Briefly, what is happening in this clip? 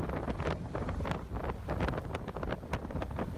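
Strong wind buffeting a phone's microphone on the open deck of a moving ferry. It makes a loud, steady rumble full of irregular crackles.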